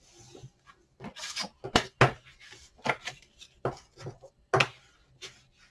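A bone folder burnishing paper down against the edge of a chipboard piece: about ten short, irregular scraping strokes.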